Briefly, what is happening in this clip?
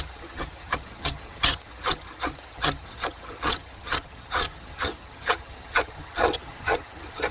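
Drawknife shaving a squared log timber.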